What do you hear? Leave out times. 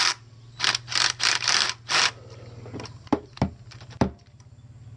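Cordless drill/driver running in short bursts, with a few sharp clicks in between, as it tries to back out a rusted ignition-coil mounting bolt. A steady low hum runs underneath.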